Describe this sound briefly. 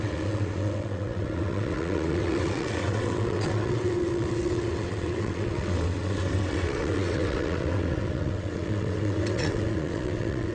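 Komatsu PC220 hydraulic excavator's six-cylinder diesel engine running under load as the boom, arm and bucket are worked, with a wavering hydraulic whine over the engine hum.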